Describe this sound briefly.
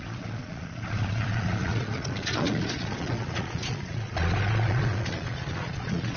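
Chevy pickup truck's engine running under load off-road, revving up and down in surges.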